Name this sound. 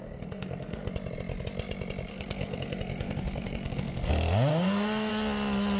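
chainsaw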